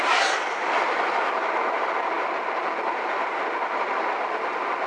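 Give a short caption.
Steady tyre and road noise of a moving car, heard from inside the cabin.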